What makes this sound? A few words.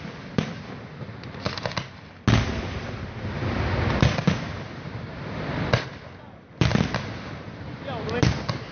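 fireworks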